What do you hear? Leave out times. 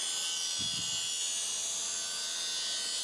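Ettrich SBR900 reel grinder relief-grinding the blades of a reel mower's cutting cylinder. A steady motor hum runs throughout.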